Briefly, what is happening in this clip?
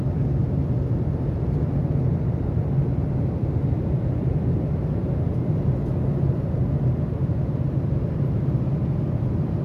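Airliner cabin noise in flight: a steady low rumble of engines and airflow that holds even throughout.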